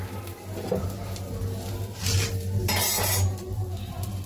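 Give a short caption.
Metal kitchen utensils clattering and scraping against pans and dishes in a few short bursts.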